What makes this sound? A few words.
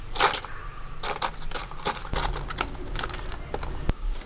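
spatula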